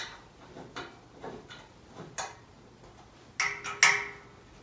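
Irregular light clicks and taps of hand assembly work on the metal underside of a Herman Miller Envelop desk, with two louder clanks near the end, the last one ringing briefly.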